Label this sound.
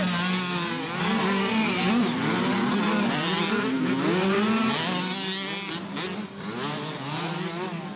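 motocross bike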